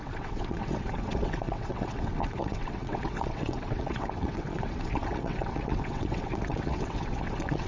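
Hotcake batter frying in hot oil in a frying pan: a steady sizzle with a dense crackle of small pops.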